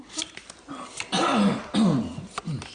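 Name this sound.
human voice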